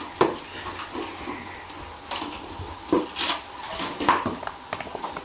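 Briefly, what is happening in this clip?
Metal pet food bowls clinking and clattering irregularly as they are handled and set down on a wooden floor, with dog sounds mixed in.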